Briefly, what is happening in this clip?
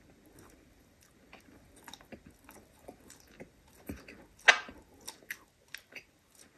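Close-miked chewing and biting of a dry, crumbly white chunk: irregular crisp crunches and mouth clicks.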